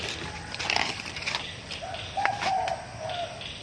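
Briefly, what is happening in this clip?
Footsteps crunching through dry leaf litter and brushing against forest undergrowth, with scattered small crackles of twigs and leaves.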